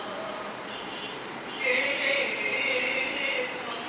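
Odissi dance accompaniment: bright metallic strikes a little under a second apart in the first half, then a voice holding one long sung note for about two seconds.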